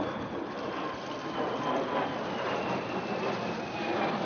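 Lockheed Martin F-35B Lightning II jet flying past, its single Pratt & Whitney F135 turbofan giving a loud, steady rush of jet noise with a high whine that slowly falls in pitch as it goes by.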